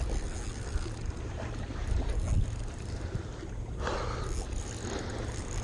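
Wind buffeting the microphone in a low, uneven rumble, with a thump about two and a half seconds in and a short rustling burst about four seconds in.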